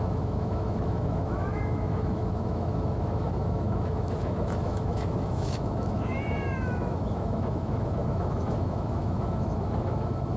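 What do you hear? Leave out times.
A cat meowing.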